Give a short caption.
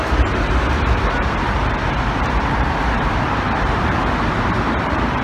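Steady road traffic noise from a busy city street, with the low rumble of passing cars and buses.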